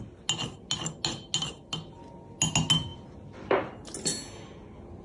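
Stone pestle tapping and clinking against a stone mortar: a quick run of sharp taps, a few more knocks, then one ringing clink.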